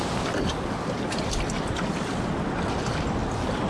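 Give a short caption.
Steady wind noise on the microphone around a kayak on calm sea.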